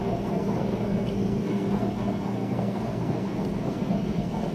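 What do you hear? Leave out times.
LRT Line 2 electric train running along its elevated track, heard from inside the passenger car: a steady rumble of wheels on rail with a continuous low hum.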